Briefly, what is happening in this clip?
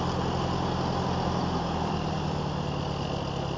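Old Ford tractor's engine running as it is driven.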